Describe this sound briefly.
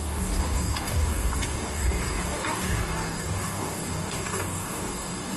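Insects buzzing steadily at a high pitch over a low rumble.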